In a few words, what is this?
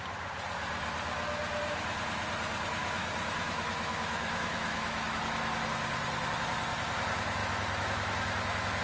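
motorcycle engine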